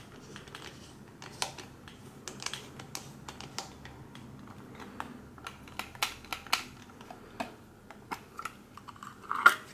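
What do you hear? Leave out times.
Handling noise from a Porst Reflex ZR 360 Super 8 camera.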